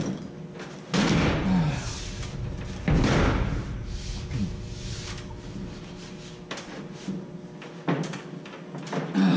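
Drywall sheet being forced into a tight spot over a steel-framed door opening, banging against the framing. Two loud bangs come about two seconds apart, followed by lighter knocks near the end, as the board refuses to go in.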